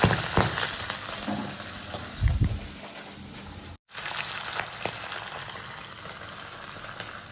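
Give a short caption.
Small turmeric-coated whole fish frying in hot oil in a stainless steel kadai, a steady sizzle and crackle of spitting oil, with the scrape and tap of a spatula turning the fish.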